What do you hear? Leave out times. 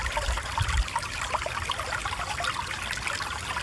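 Shallow creek trickling over a rocky bed: a steady, fine babble of small splashes.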